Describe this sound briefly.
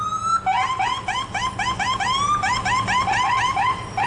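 Several fire truck sirens sounding together over the low rumble of truck engines.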